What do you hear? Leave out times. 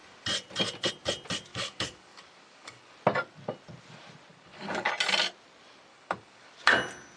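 Repeated hammer blows knocking the sprue and gating off a freshly cast aluminum part.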